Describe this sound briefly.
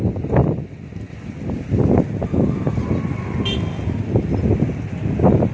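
Road traffic crossing a bridge: a steady rumble broken by many irregular thumps.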